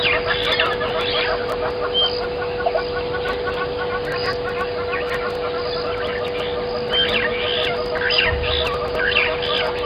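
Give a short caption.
Outdoor bird chorus.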